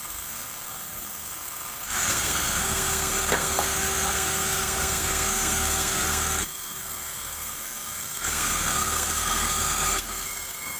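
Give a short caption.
Vertical band sawmill cutting durian wood.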